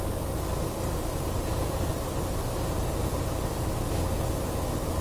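Steady low rumble inside the cab of a Renault Trafic Blue dCi 170 van, its diesel engine running, with a faint steady hum above it.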